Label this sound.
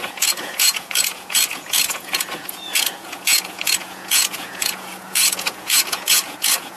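ratchet wrench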